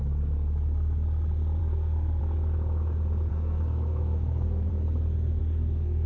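Cessna 172's piston engine and propeller running with a loud, steady drone, heard from inside the cockpit.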